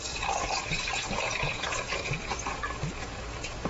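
Berliner Weisse wheat beer being poured from a bottle into a glass goblet over syrup, faintly splashing and fizzing as the head of foam builds.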